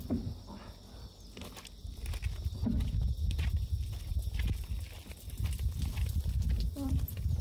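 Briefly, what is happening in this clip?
Handling noise from a camera mounted on an inflatable stand-up paddleboard.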